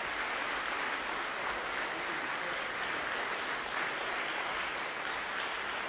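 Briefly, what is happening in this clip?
An audience applauding, a dense and steady clapping that neither builds nor fades.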